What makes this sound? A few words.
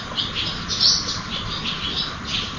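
bird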